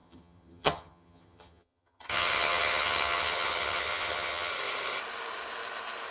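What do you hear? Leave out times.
Glass jar and metal cup handled with clinks and knocks.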